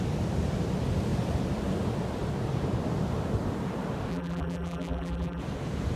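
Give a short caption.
Ocean surf breaking and washing up the beach, a steady rush of noise, with wind blowing across the microphone.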